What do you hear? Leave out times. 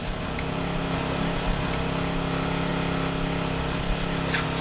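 An engine running steadily at idle, a low, even hum, with a few light clicks over it.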